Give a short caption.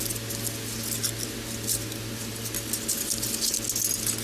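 Aluminium foil and paper strip from a burst electrolytic capacitor crinkled and pulled apart by hand.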